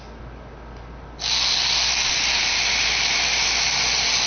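An ACDelco ARW1209 12-volt cordless 3/8-inch ratchet runs unloaded at full trigger, turning about 180 RPM. It comes on suddenly about one and a half seconds in, after a short click, and runs as a steady high-pitched whir.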